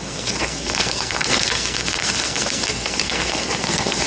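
Plastic zip-top bag crinkling under the hands as a nylon stocking filled with glass beads is tied and folded over inside it. It is a faint, irregular crackle that starts about a second in.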